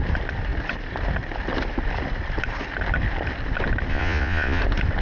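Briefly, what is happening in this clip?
Mountain bike riding down a dirt singletrack: wind buffeting the microphone over tyre noise on dirt, with frequent clicks and rattles from the bike going over bumps.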